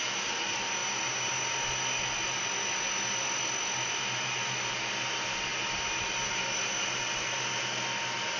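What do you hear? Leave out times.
Steady hum and whir of a CNC milling machine running, its motors and fans going.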